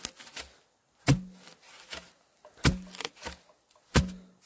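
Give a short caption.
Bamboo pole being driven into the ground: a few light knocks.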